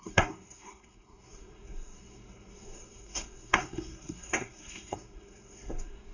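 Metal bowl knocking and clinking against a wooden cutting board as diced raw fish is scraped off the board into it: one sharp knock about half a second in, then a scattered run of lighter clinks and taps.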